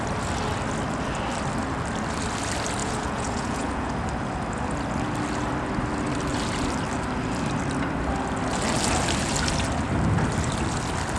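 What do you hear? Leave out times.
Steady rush of moving water, with a few louder splashes and the faint drone of a distant motorboat that comes and goes.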